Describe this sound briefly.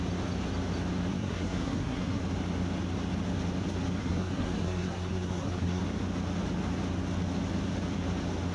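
Diesel locomotive running steadily along the line, heard inside the cab with the side window open: a constant low engine drone mixed with train running noise.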